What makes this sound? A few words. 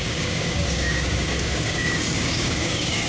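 vehicle engine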